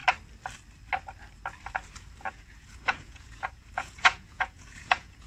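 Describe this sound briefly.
Water buffalo tearing off and chewing plants.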